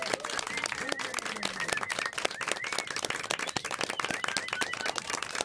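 A small group clapping hands in steady applause, with a person whistling short rising-and-falling notes over the clapping.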